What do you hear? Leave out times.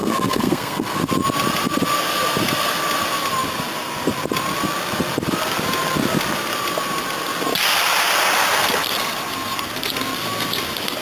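A vehicle rolling slowly over rough unpaved ground, heard from inside, with irregular crunching and clicking from the tyres and a faint wavering whine.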